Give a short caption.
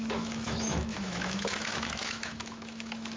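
Garbage truck compactor crushing a load of wood boards and household trash: wood cracks and splinters in many sharp snaps over the truck's steady machine drone.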